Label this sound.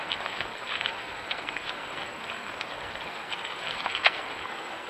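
water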